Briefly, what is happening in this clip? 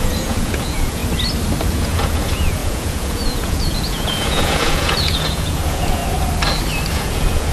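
Birds chirping and calling here and there over a steady low outdoor rumble, with a few sharp clicks.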